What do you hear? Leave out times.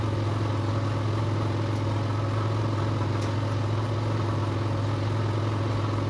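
A steady, unbroken low machine drone, like a motor running continuously at constant speed, with a faint click or two.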